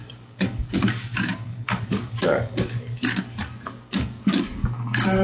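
Irregular sharp clicks, two or three a second, over a low steady hum.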